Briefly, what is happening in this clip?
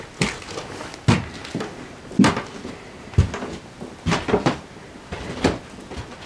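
Irregular footsteps and knocks on a bare floor in a small empty room, about a dozen uneven thuds and clicks.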